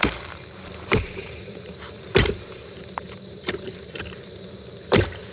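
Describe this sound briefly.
Hatchet chopping into snow-covered thin river ice.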